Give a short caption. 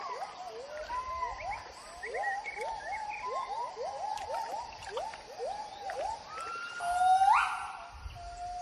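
Gibbons singing.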